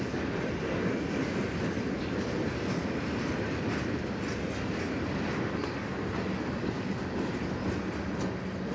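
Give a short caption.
Freight train cars rolling past close by: a steady rumble of steel wheels on rail with repeated clicking as the wheels pass over the track.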